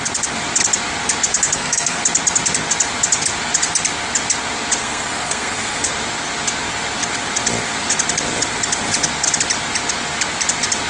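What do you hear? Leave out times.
Ruby-throated hummingbirds giving chip calls.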